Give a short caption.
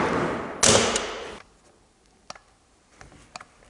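Cordless drill boring a pocket hole through a Kreg Jig into a timber stair tread: after a knock.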